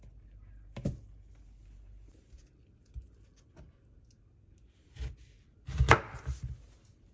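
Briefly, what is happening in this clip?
Kitchen food-prep sounds on a wooden cutting board: irregular knocks and taps.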